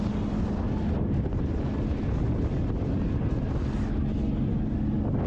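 Jet boat engine running at speed, with heavy wind buffeting on the microphone. Its steady drone fades out for a couple of seconds in the middle, and brief hissing rushes come just after the start, around four seconds in and near the end.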